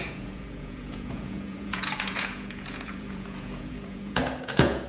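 Plastic NutriBullet blender cup being handled as its blade lid is screwed on: a few light plastic clicks and rattles over a steady low hum, then two knocks near the end as the cup is turned over and set down.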